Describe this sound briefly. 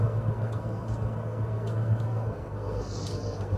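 Inside a moving car.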